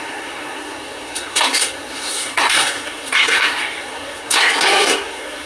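Metal kitchen dishes and utensils clattering and clinking in four short bursts, each about a second apart, over a steady background hiss.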